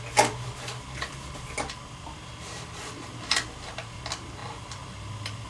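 Framed picture knocking and scraping against a wall as it is hung and straightened: several light, irregular knocks, the sharpest about two-thirds of half a second in, over a faint low hum.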